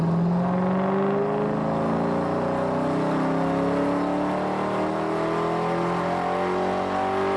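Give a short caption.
Ford Mustang GT's 4.6-litre V8 making a wide-open-throttle pull on a chassis dynamometer.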